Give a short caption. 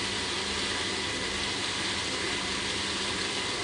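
Household washing machine running with a steady hum.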